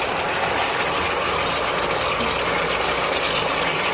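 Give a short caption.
Pork in shrimp-paste sauce simmering in a pan on the stove: a steady hiss.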